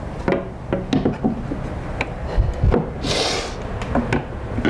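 Irregular knocks and clicks of metal and plastic parts being handled on a supercharger lid as a connector is moved aside, with a short hiss about three and a half seconds in.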